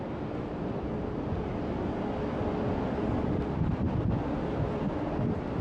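Street traffic with city buses running close by, and wind buffeting the microphone; the gusts get stronger in the second half.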